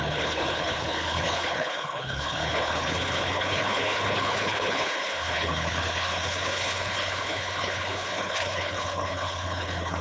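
Caterpillar D6R XL bulldozer's diesel engine running steadily as the machine works over cleared ground, with the clatter of its tracks; the engine drone breaks off briefly twice, and a single sharp knock sounds about four and a half seconds in.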